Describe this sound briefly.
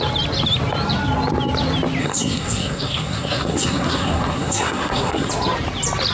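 Ducklings peeping constantly in many short, high, falling chirps, with sharp clicks of bills pecking and tapping at feed in a plastic tub. A low hum comes and goes in the background.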